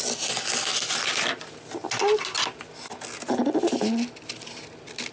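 Scissors cutting through a sheet of wax paper covered in masking tape, the stiff paper crinkling and rustling as it is handled. The sound comes in several bursts, the longest at the start.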